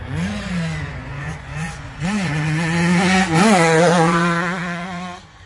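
Small KTM youth dirt bike's two-stroke engine running, with three quick revs between steady running. It grows louder through the middle and drops away just before the end.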